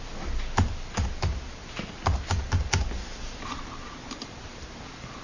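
Computer keyboard typing, faint: digits of a phone number keyed in as about ten short key clicks, in quick runs with pauses between.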